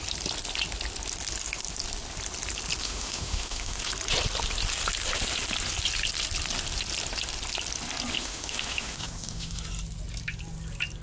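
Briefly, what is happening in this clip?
Batter-coated egg pakoras deep-frying in hot oil in a large kadhai: a steady crackling sizzle with many small pops.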